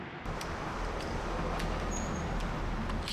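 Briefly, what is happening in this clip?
A cordless impact driver hammers in short bursts on the scooter's transmission nut.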